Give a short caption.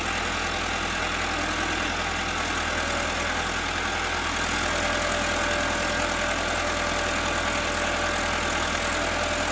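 Massey Ferguson 385 tractor's four-cylinder diesel engine running steadily under load while it pulls a soil implement through tilled ground.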